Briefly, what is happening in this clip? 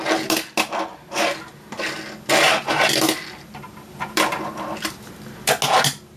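A fingerboard clacking and rolling on a tabletop as fingers push and knock it about.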